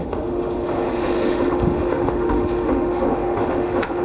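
Heymer & Pilz gap bed lathe running, with a steady hum from its headstock gearing while the speed range is shifted into high. A sharp click comes right at the start and another about four seconds in, as the range control is moved.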